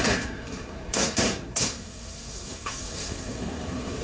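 A metal spoon scraping and knocking against a pot as margarine is spooned into it, in a few short loud strokes at the start and again just after a second in. The margarine then sizzles faintly in the pot, which is hot enough to risk burning it.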